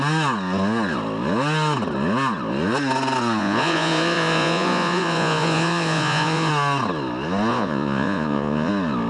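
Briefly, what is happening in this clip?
Honda CR125 dirt bike's 125cc two-stroke single-cylinder engine being ridden, its revs rising and falling over and over as the throttle is worked.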